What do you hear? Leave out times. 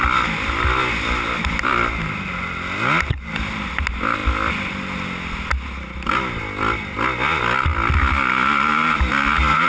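Suzuki 250 motocross bike's engine revving up and down repeatedly as it is ridden hard over a dirt track, with heavy wind rumble on the helmet-mounted microphone.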